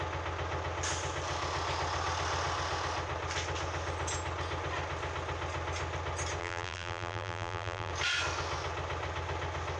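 Diesel engine of construction machinery running steadily with a deep, even hum, broken by a few metallic knocks, the loudest about eight seconds in.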